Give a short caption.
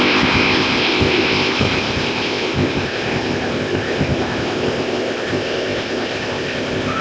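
Ocean surf breaking and washing over the rocks at the foot of a sea cliff: a steady rushing wash of water noise.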